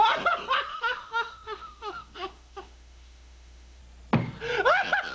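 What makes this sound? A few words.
laughter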